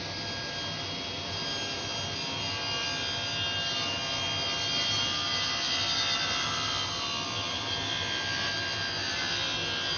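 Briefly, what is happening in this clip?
Table saw running and ripping a hardwood board along the fence: a steady whine over the noise of the blade cutting.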